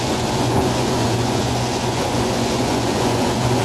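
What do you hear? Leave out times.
Steady rushing air in a paint spray booth: ventilation fans running with a steady low hum, under the hiss of a gravity-feed spray gun spraying paint.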